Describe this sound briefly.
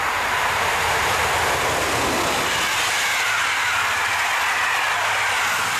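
Passenger train hauled by a NEWAG Griffin EU160 electric locomotive passing close by.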